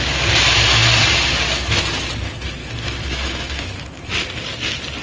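Granulated sugar pouring from a plastic bag onto steamed pumpkin pieces: a steady hiss for the first two seconds that fades away, then a few short rustles of the bag near the end.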